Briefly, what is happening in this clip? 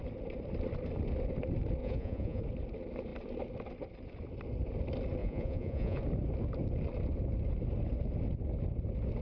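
Mountain bike descending a dirt and gravel trail at speed: wind rushing over the camera microphone, tyres rolling over loose stones and the bike rattling over bumps. Louder over two long stretches.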